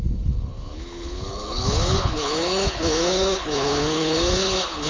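Husqvarna CR 125 two-stroke motocross bike with a DOMA Racing exhaust, revving hard and getting louder, its note climbing and then dropping several times as it shifts up through the gears.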